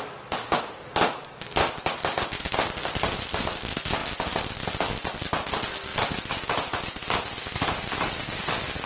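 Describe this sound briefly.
Firecrackers going off in a street.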